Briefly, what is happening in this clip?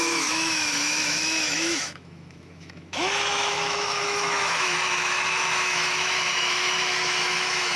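HUINA remote-control model excavator's small electric motors whining as it works the arm and bucket in mud.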